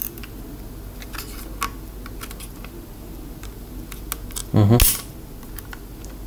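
Packaging being handled during an unboxing: a few light clicks and rustles, then one short, loud, sharp snap about four and a half seconds in.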